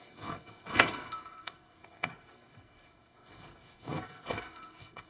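Henckels chef's knife slicing through raw beef and knocking on the cutting board in a series of irregular strokes, the loudest about a second in.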